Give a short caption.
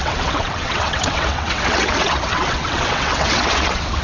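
Small lake waves lapping and washing at the shoreline, an uneven watery splashing, over a steady low rumble.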